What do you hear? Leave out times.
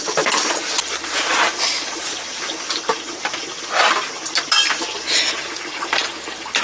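Metal cooking pots, plates and spoons clinking, knocking and scraping in irregular clatter, with a few louder clanks spread through it.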